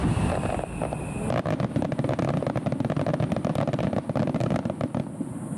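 Aerial firework shells bursting overhead with a deep rumbling boom and echo, joined about one and a half seconds in by a dense crackling of popping stars that stops abruptly near the end.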